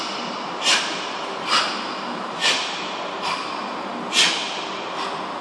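A man's short, hissing exhalations, about one a second, in rhythm with his kettlebell swings, over a steady background hiss.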